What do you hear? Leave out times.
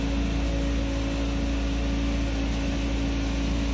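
Motorboat engine running steadily, heard from on board: a constant, even drone with a steady hum and a heavy low rumble underneath.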